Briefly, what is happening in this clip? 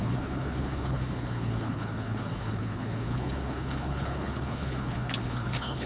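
Audi A6 C5 2.8 Quattro's petrol V6 engine running under load as the car climbs a rough dirt track, its note rising and falling with the throttle.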